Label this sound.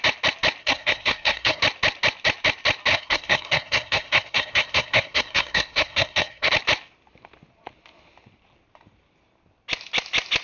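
airsoft gun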